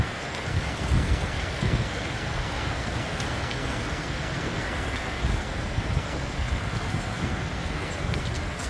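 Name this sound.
rain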